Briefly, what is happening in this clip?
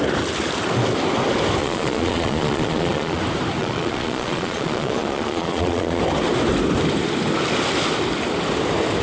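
Small sea waves washing against a rocky shoreline: a steady wash that swells as each wave comes in.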